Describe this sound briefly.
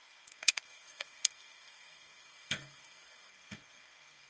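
Hands handling small plastic 7-segment LED display modules.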